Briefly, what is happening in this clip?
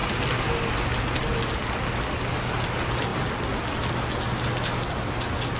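Steady rain falling on wet paved ground and into shallow puddles: an even hiss of many small drop impacts.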